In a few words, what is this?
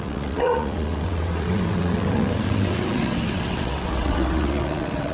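dog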